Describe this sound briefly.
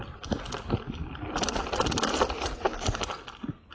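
Mountain bike rolling fast down a dirt and gravel trail.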